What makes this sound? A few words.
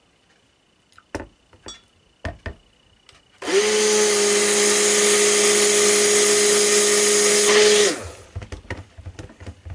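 stick blender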